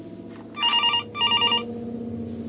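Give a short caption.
Keyboard typing and mouse clicks over a low background drone.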